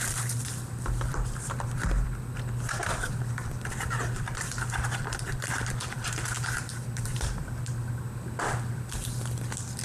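Crinkling and rustling of card-pack wrappers and packaging as a Crown Royale football card box is opened and its packs and cards handled, with a few sharp knocks of cards and box on the table, the loudest about two and three seconds in. A steady low hum runs underneath.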